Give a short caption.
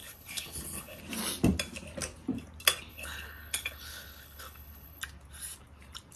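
Scattered clinks and knocks of tableware and cutlery.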